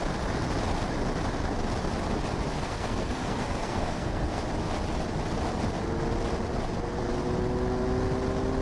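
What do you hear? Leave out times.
Kawasaki Ninja 1000SX inline-four engine pulling hard at very high speed, its note climbing slowly in long stretches, under a heavy rush of wind on the helmet-mounted microphone.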